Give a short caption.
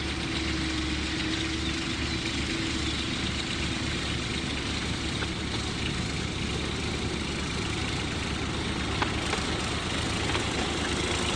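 Small internal-combustion engine of a 10¼-inch gauge miniature railway locomotive running steadily.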